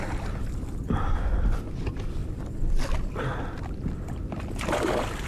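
A hooked fish splashing at the water's surface beside a kayak as it is fought in close, in irregular bursts of splashing.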